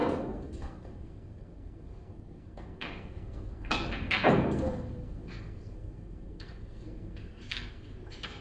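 Snooker balls being struck during play: sharp knocks at the start and a cluster about two and a half to four and a half seconds in, then fainter taps.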